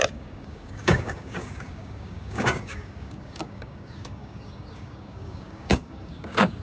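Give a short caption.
A series of sharp, scattered taps and clicks.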